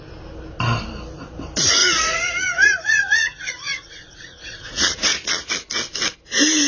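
People laughing: a high, wavering laugh about one and a half seconds in, then a run of short, breathy laughs near the end.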